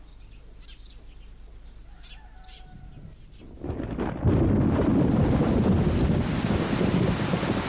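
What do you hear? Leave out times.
Small birds chirping sparsely.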